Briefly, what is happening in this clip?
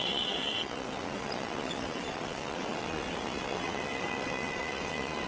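Steady noise of traffic moving along a flooded road.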